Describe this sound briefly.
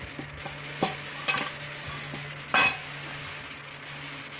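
Metal clinks and knocks of an angle grinder's disc being changed, one flap disc taken off and another fitted.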